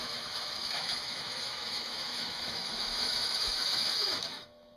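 Lionel 265E Commodore Vanderbilt toy locomotive's electric motor and gearing whirring and grinding steadily as it runs on the tinplate track. The owner takes the sound for dirty motor brushes. The sound cuts off suddenly about four and a half seconds in, leaving only a faint hum.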